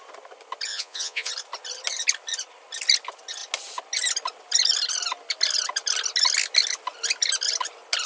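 Fast-forwarded bodyshop audio of spot dent-puller work: voices sped up into high squeaky chatter, mixed with rapid sharp clicks of the tools.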